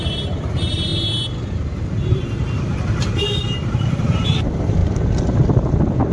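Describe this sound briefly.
Motorcycle riding in traffic: a steady engine and road rumble.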